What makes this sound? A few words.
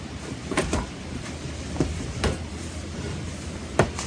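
picture frame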